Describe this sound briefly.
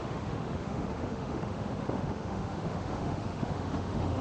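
Steady wind rushing over the microphone of a BMW R 1200 GS Adventure motorcycle at road speed, with its boxer-twin engine faintly underneath, its pitch drifting up and down a little.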